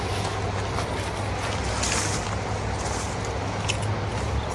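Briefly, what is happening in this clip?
A motor engine droning steadily at a low pitch over a steady hiss.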